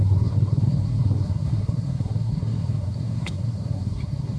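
A motor vehicle engine running with a low, steady hum that fades steadily, as if moving away. Two brief high chirps come about three and a half and four seconds in.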